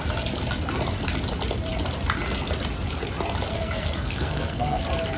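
Water running and trickling steadily, with faint voices in the background.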